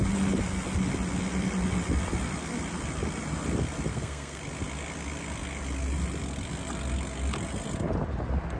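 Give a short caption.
Bicycle freewheel hub ticking as the bike coasts, over a low rumble of tyres on the road.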